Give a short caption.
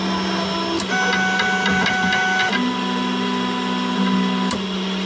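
Stepper motors of a home-built Prusa i3 3D printer whining through a series of short moves during G29 auto bed leveling, the pitch changing with each move, over a steady hum.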